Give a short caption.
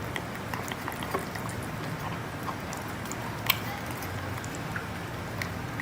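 Two cats eating wet food from bowls: faint, quick smacking, lapping and chewing with many small scattered clicks.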